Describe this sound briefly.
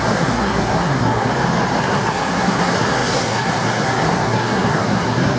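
Class 221 Super Voyager diesel-electric multiple unit, two units coupled, running into the platform and slowing to a stop, with the steady hum of its underfloor diesel engines over the rumble of the wheels.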